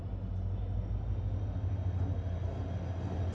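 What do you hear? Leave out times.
Passenger train pulling into the station alongside the platform: the heavy low rumble of the locomotive and coaches rolling past.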